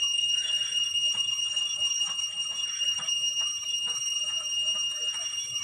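Newborn puppies, three days old, make soft clicks and small squeaks, and one gives a short rising whimper near the end. Through it all runs a faint, steady high-pitched whine.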